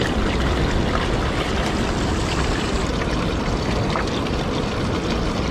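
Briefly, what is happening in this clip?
Water running steadily down a small pump-fed gold-prospecting sluice box, an even splashing rush with a few faint clicks.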